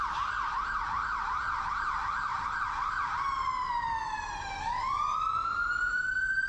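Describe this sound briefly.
Emergency vehicle siren sounding over a steady low rumble.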